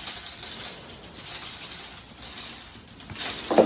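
Corgi puppy scrabbling against a wire playpen as it climbs over the top, a scratchy rattle of claws on the metal bars. Near the end comes one short, louder clatter and thump as it gets down to the floor.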